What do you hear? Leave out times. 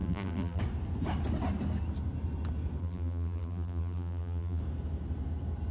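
Diesel locomotive running with a steady low drone as it moves slowly along the track.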